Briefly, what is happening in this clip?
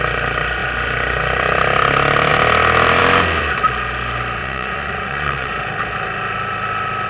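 Yamaha XT250 dual-sport motorcycle's single-cylinder four-stroke engine running at road speed.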